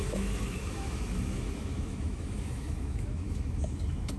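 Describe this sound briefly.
Steady low rumble of a car driving slowly along a street: engine and tyre noise.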